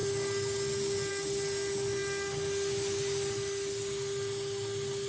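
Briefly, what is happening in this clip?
CNC router's water-cooled spindle running with a steady whine.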